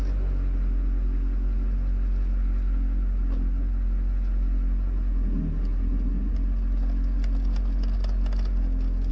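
Pickup truck engine running at a steady idle, a loud, low, even hum.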